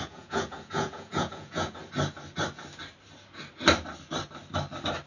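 Scissors snipping through cloth, a steady run of cuts at about two to three a second, following a rounded curve cut into a sleeve piece. One snip about four seconds in is sharper than the rest.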